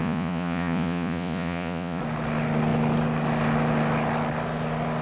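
Piasecki H-21 tandem-rotor helicopter hovering low, its radial piston engine and twin rotors running steadily: an even mechanical hum under a broad rushing noise.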